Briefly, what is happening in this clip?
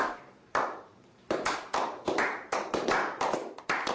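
A slow clap by a small group of men.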